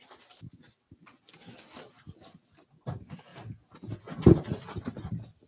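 Rustling and knocking of cardboard display boards being handled near a microphone, with a loud, deep thump about four and a half seconds in.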